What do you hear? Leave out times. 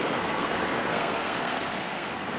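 Small Black Sea waves breaking and washing up on a sandy beach.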